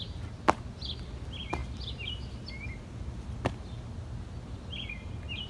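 Small birds chirping in short, high calls throughout. A few sharp slaps of a child's sandals landing on asphalt as he hops come through, the loudest under a second in, over faint low outdoor noise.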